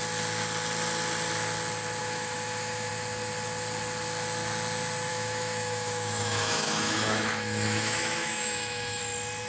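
A Blade 300X electric RC helicopter flying in idle-up: a steady high whine from its E-flite 320 brushless motor and drivetrain, with the rotor sound over it. Between about six and a half and eight seconds in, the pitch dips and wavers and the sound briefly drops as the helicopter is thrown through manoeuvres.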